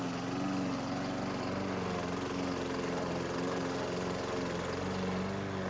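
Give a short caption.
Craftsman gas walk-behind lawn mower's single-cylinder engine running steadily under load while cutting tall grass. Its pitch dips and recovers now and then as the grass loads the blade.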